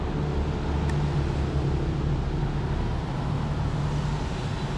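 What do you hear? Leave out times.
Road traffic on a busy city street: a steady low rumble of passing motor vehicles.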